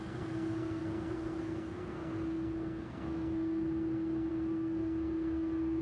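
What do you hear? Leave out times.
Steady drone of running factory machinery: one constant humming tone over an even hiss.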